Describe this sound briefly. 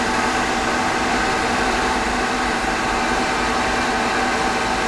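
Emco Compact 5 CNC lathe running: the spindle turning and the motors giving a steady hum with several steady whining tones, while the carriage feeds slowly through the first cutting pass at a low feed rate override.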